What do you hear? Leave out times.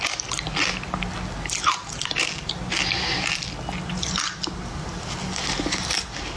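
Freezer frost being crunched: a near-continuous run of crisp crunches from mouthfuls being bitten and chewed and a spoon breaking into the frost in the bowl.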